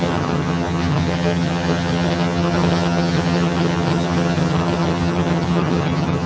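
Jet boat engine running steadily at low speed, a low hum that is strongest between about one and four seconds in, over the rush of river water and some wind on the microphone.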